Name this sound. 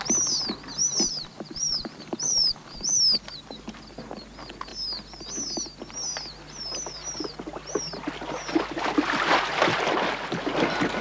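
pheasant chick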